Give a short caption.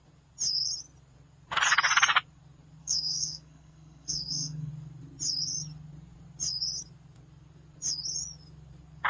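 Nestling birds begging.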